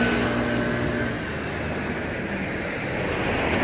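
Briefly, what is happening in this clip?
Street traffic.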